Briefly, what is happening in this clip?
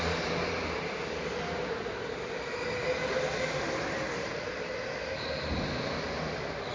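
Electric go-karts running on an indoor track, their motors giving a steady whine that rises and falls with speed.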